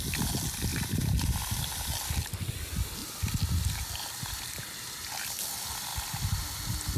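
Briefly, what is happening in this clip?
Garden hose spray nozzle rinsing a freshly plucked chicken carcass, a steady hissing spray with irregular splattering as the jet hits the bird and the wooden pallet.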